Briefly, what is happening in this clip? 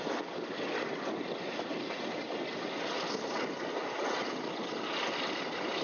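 Heritage diesel locomotive working hard under load at the head of a moving train, heard from an open coach window: a steady engine drone mixed with running noise from the moving train.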